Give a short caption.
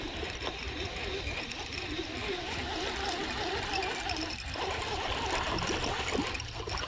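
Baitcasting reel being cranked, a continuous light whirring and rattling as line is wound in.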